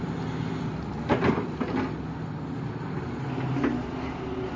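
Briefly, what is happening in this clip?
Kato HD512E hydraulic excavator's diesel engine running steadily under load while the arm digs and swings mud, its note rising and falling with the work.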